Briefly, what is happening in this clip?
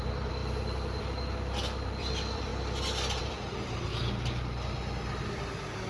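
Heavy diesel earthmoving machinery running hard.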